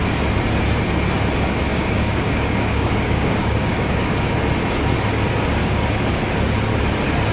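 Steady low drone of barge sand-unloading machinery with a hum underneath and a constant rushing hiss over it, running evenly without breaks as water from the hoses washes the sand down the hold.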